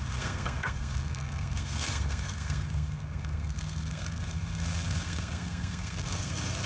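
Shovel blade skimming along dry, thatchy ground and slicing through a puncture vine's stem: faint scraping and crackling, with two sharp clicks about a half and one and a half seconds in.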